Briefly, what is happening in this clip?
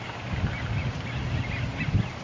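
A large flock of American coots calling on a pond, many short scattered chirps and calls, over a low steady hum.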